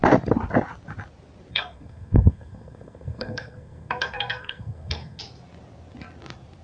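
A plastic bottle of oil being handled on a glass tabletop: crackling and clicking of the plastic and its screw cap, a sharp knock on the glass about two seconds in, then more crinkling and light taps.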